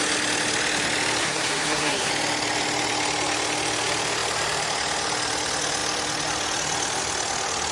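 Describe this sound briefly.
Vintage tractor engines running at low speed as the tractors drive slowly past, several at once, a steady running sound with no break.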